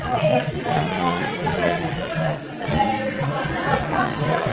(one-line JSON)
{"title": "Krutenau, Strasbourg, France - AtlanticoBAR", "date": "2014-03-18 23:49:00", "description": "Night Recording on \"Atlantico Café\"", "latitude": "48.58", "longitude": "7.76", "timezone": "Europe/Paris"}